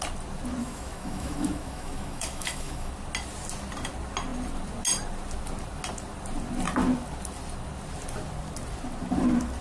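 A spoon stirring thick, battered chicken marinade in a glass bowl, clinking against the glass at irregular intervals, with a couple of duller knocks.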